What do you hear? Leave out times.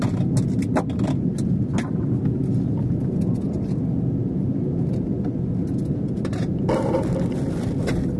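Steady low rumble under scattered knocks, clicks and scrapes of work on wall framing and insulation batts.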